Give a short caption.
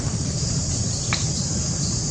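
Steady, high-pitched drone of an insect chorus over a low outdoor rumble, with a few faint clicks.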